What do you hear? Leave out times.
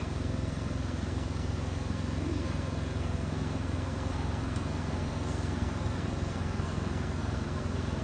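A steady low mechanical drone, like an idling engine, holding an even level throughout.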